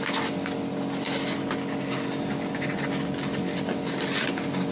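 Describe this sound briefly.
Origami paper being folded and creased by hand.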